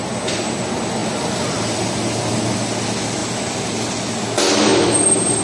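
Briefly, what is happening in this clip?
Automatic wide-panel sanding machine running, its motors, spinning sanding heads and brush rollers and dust extraction making a loud, steady whir with a low hum.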